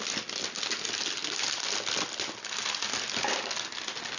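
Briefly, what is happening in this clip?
Shiny gift wrapping paper being torn and crumpled by hands: a continuous crinkling rustle with sharp rips now and then.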